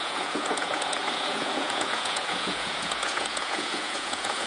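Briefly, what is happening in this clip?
Model railway train running past on the track: the motor hums and the wheels click rapidly over the rail joints.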